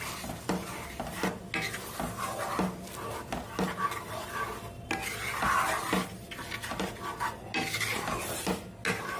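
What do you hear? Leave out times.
Wooden spatula stirring a thin spiced gravy in a metal kadai, scraping and knocking against the pan in irregular strokes as warm water is mixed into the fried masala.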